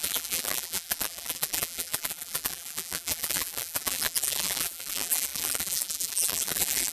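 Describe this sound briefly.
Hands working clamps and plywood panels into place on a workbench: irregular clicks and knocks with short squeaks and scrapes of wood and metal.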